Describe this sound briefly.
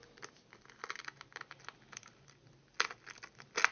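A hen's egg being cracked by hand over a glass bowl: faint clicks.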